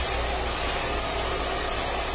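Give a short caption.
Two handheld hair dryers blowing steadily, the nearer one being worked through short hair with a brush.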